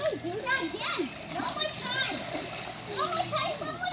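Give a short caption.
Pool water splashing and sloshing as people wade and play in it, mixed with children's high-pitched voices and shouts.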